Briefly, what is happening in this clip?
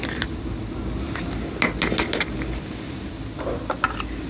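Small plastic toys and containers being handled and set down by hand.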